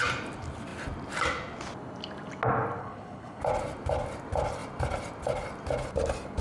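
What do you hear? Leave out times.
Kitchen knife slicing raw pork into thin strips on a wooden chopping board.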